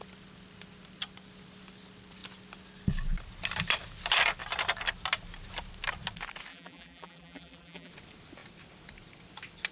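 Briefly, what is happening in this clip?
Wooden poles clacking and knocking together in irregular clusters, with rustling and scuffs, as a bundle is carried and hauled up a wooden pole ladder.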